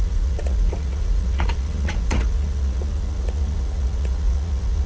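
A handful of separate computer keyboard and mouse clicks, the loudest a little past two seconds in, over a low steady hum.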